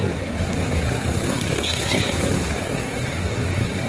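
A bicycle coasting up with its freewheel buzzing faintly, over a steady low rumble. There is a short high chirp about two seconds in.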